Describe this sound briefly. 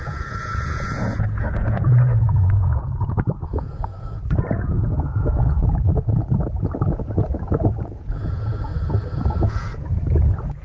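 A diver breathing through a scuba regulator underwater.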